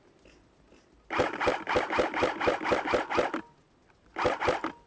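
Airsoft rifle fired close to the camera: a quick, even string of shots lasting a little over two seconds, then a short burst of about three more shots near the end.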